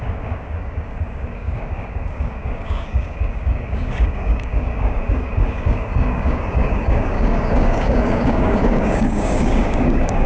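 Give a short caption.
Stainless-steel commuter electric train approaching and rolling in alongside the platform. It grows steadily louder, with its wheels clattering over the rails.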